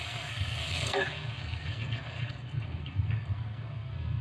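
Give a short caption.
Coconut milk poured from a china dish into a stainless steel pot.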